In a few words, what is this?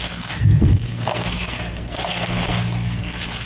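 frying pan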